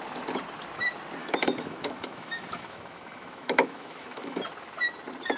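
Light clicks and knocks from a homemade wooden flip-up boat rudder linkage being worked by hand, with several short high squeaks, the sharpest knock about three and a half seconds in.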